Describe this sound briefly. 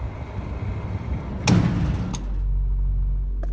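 Fuel being pumped into a car at a gas pump.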